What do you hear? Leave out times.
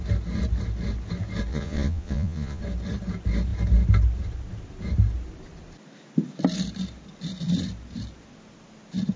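Scattered knocks, clicks and scrapes of hands-on work jacking up a shed and shifting its concrete block and wood shim supports.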